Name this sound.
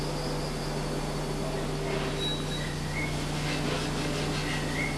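ambient hum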